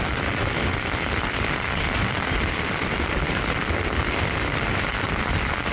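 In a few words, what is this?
rain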